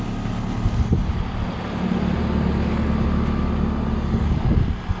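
Carrier Comfort heat pump outdoor unit running in heat mode: a steady compressor hum under the rush of its condenser fan. A few brief thumps about a second in and again near the end.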